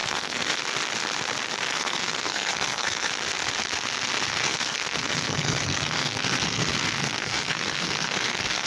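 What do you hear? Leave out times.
Steady rain falling on bare ploughed sandy ground, an even, unbroken hiss of drops.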